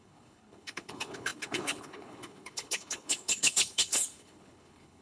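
Long-tailed macaques squabbling: a rapid run of sharp, short sounds, several a second, starting about a second in, growing loudest near the end and then stopping abruptly.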